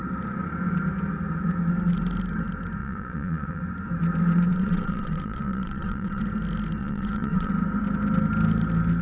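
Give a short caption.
A vehicle driving.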